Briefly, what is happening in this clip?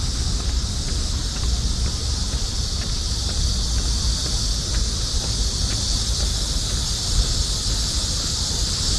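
A steady chorus of insects, a dense high buzz that grows gradually louder, over a low rumble of wind on the microphone.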